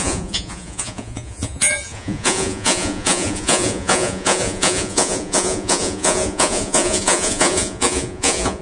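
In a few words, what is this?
hammer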